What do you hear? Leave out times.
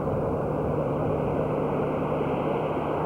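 A motor vehicle driving.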